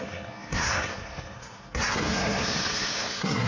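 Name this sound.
fireworks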